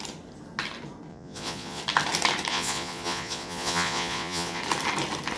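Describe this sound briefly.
Crinkling of a cereal box's plastic liner bag with small clicks of dry cereal pieces being picked out and dropped on a table.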